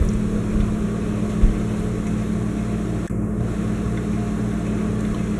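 Encon Casanova ceiling fan running, its motor humming steadily with a haze of air noise, and a brief low thump about one and a half seconds in.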